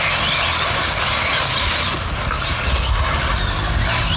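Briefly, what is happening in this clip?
1/8-scale off-road RC buggies driving around a dirt track: a mix of small-motor whine and tyre-on-dirt noise, with a few sharp clicks.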